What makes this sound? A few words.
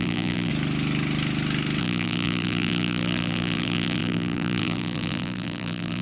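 crane engine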